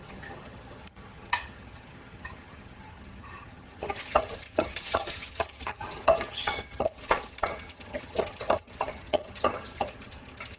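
Sliced ginger sizzling in hot oil in a stainless steel pan as it is sautéed and stirred, with the clicks and scrapes of the stirring utensil against the pan. The sizzle grows louder about four seconds in, once the stirring starts.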